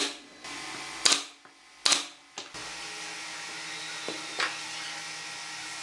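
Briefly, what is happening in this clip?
Nail gun firing brads into pine boards.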